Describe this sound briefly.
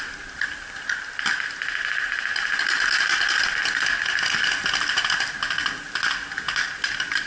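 Paintball markers firing across the field.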